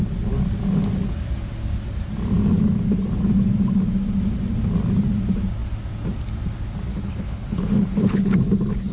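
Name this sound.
wind noise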